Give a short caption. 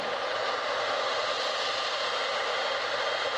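Boeing 777-200F freighter's twin GE90 turbofans running at takeoff power during the takeoff roll.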